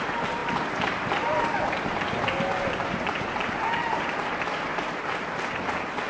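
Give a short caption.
Concert audience applauding, a dense steady clapping that eases slightly over the half minute.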